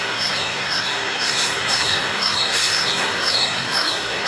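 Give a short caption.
Loaded grain hopper wagons rolling past with a steady noise of wheels on rail.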